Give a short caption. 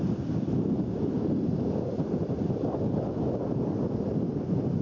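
Wind blowing across the camera microphone over small waves breaking and washing on a beach.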